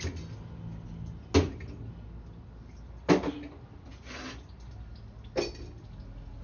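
Steel automatic-transmission parts (drums, gears, sprag) being handled and set down on a steel workbench: about five sharp metallic knocks and clinks, the loudest about one and three seconds in, one with a short ring, over a low steady hum.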